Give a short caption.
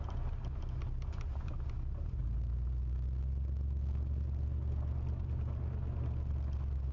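Car driving on a gravel road, heard from inside the cabin.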